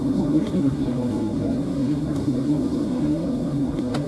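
Steady running noise inside the carriage of an LNER Azuma Class 801 electric train at speed: a continuous low rumble with a constant hum.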